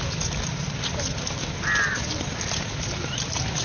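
Footsteps of a group walking on a brick path, many light steps, with a single short call about halfway through.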